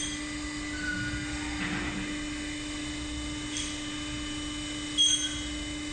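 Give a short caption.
Steady machine hum from the running fastener insertion press and its auto-feed unit, with a few sharp clicks and knocks from air hoses being pushed into their fittings.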